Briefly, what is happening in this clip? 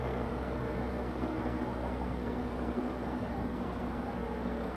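A motor running steadily at an even pitch, with a low rumble underneath.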